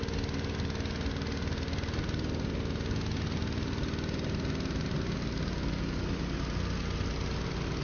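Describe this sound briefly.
An engine running steadily at a constant speed.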